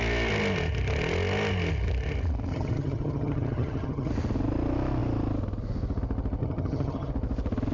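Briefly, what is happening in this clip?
Quad bike (ATV) engine running under way off-road, its pitch repeatedly rising and falling as the throttle is worked, with rattling from the machine.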